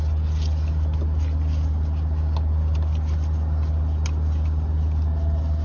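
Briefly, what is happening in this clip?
A steady low drone runs throughout.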